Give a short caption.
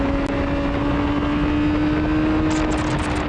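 Onboard engine sound of a vehicle at speed on a race track, heard over steady wind noise. The engine note climbs slowly.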